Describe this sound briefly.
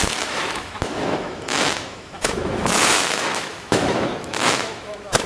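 Fireworks going off in rapid succession.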